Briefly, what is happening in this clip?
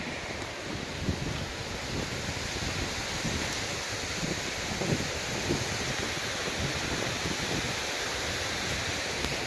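Wind.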